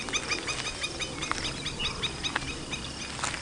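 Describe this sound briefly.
A flock of waterfowl calling.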